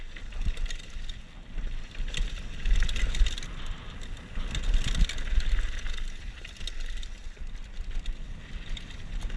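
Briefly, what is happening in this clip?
Mountain bike riding fast down a dirt and gravel trail: tyres rolling over the ground, with the bike knocking and rattling over bumps. Wind buffets the microphone throughout.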